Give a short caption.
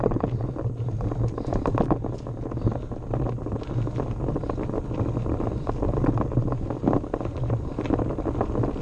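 Mountain bike riding down a rough dirt trail: a steady low rumble with dense rattling and clicking from the tyres on loose ground and the bike jolting over bumps.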